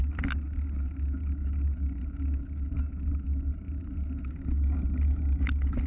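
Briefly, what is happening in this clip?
Mountain bike riding down a rough dirt forest trail, heard from a camera mounted on the bike or rider: a loud, steady deep rumble of wind buffeting and jolting, with scattered sharp knocks and rattles as the bike hits bumps.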